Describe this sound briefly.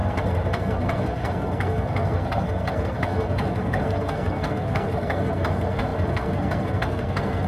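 Sabb Model G single-cylinder marine diesel running steadily at about 360 rpm, an even, unchanging knock of slow firing strokes.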